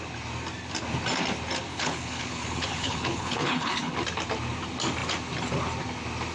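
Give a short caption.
JCB 3DX backhoe loader's diesel engine running steadily, rising in a few surges as the backhoe digs. Repeated clanks and knocks come from the bucket and arm working the soil.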